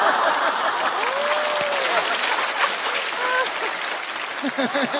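Studio audience applauding and laughing in reaction to a punchline, with scattered voices calling out over the clapping, which eases off slightly toward the end.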